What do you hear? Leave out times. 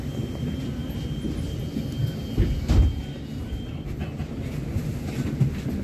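Steady low rumble of a city bus heard from inside the cabin.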